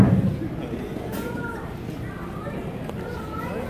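People talking in the background of a large room, indistinct. A brief low thump comes right at the start.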